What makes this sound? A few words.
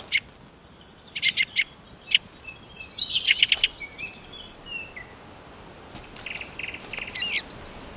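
birds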